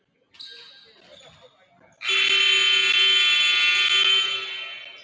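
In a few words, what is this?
scoreboard horn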